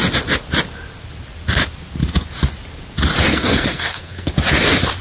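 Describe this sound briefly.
Footsteps crunching in snow.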